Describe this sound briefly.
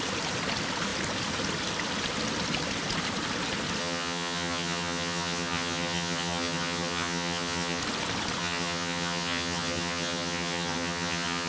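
Waterfall of a mountain stream pouring down a rock face: a steady, even rush of falling water.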